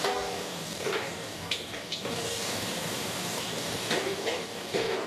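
A long flat metal spatula scrapes and stirs through a masala sizzling in oil in a steel kadai, about one scraping stroke a second over a steady frying hiss. The onion and ginger-garlic paste base is being fried until its raw smell goes.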